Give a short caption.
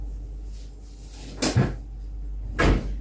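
Kitchen handling sounds: a scattered run of sharp knocks and clicks as cupboards and drawers are worked and crockery is set down.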